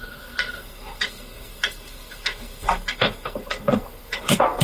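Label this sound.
ticking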